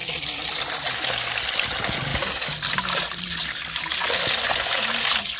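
Water running steadily from a garden hose into a steel bowl, an even trickling and splashing.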